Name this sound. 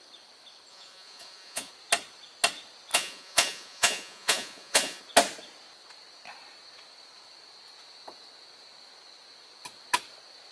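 wood striking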